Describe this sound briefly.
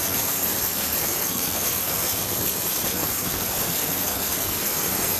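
Ultrasonic cleaning bath running: a steady hiss of cavitating, streaming water with a thin high-pitched whine on top.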